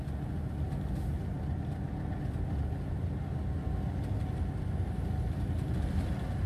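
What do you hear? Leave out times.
Steady low drone of engine and road noise inside a vehicle's cab, cruising at highway speed.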